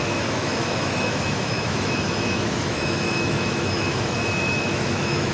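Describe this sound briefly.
KBA Rapida 105 seven-colour sheetfed offset press running: a loud, steady machine din with a thin high whine over it.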